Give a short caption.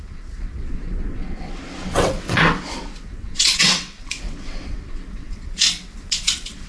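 Hand tools working thin bell wire: irregular sharp snips and clicks from wire cutters and a crimper pressing spade connectors onto the wire, with rustling of the cable between them.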